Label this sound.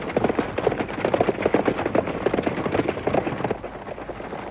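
horse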